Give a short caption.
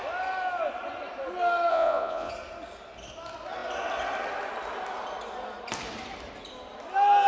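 Volleyball struck hard several times in a large sports hall.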